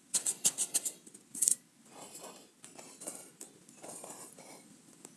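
Knife blade stabbing and scraping into dry, gravelly soil, a quick run of sharp scrapes for about two seconds. After that come softer rustles and scrapes as loose dirt and leaf litter are worked out of the hole by hand.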